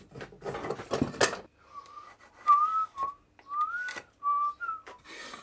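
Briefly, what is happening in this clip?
A few knocks and rattles of wooden boards and a steel square being laid on a workbench.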